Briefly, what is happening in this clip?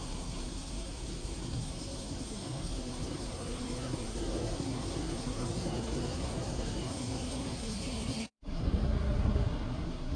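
Dense chorus of cicadas in summer trees, a loud, steady, high-pitched buzz.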